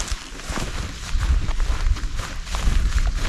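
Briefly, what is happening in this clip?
Footsteps of hikers walking through long grass on a hill path, an uneven run of soft steps and rustles.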